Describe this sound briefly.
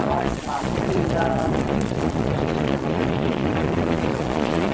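Steady wind buffeting the microphone, mixed with the wash of surf breaking on a pebbly beach.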